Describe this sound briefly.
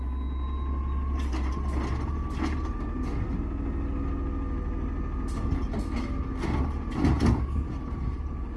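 Peterbilt 320 natural-gas garbage truck with a Bridgeport Ranger automated side-loader body, running while its arm grabs, lifts and empties a wheeled recycling cart. A steady whine that wavers in pitch rides over the engine's rumble.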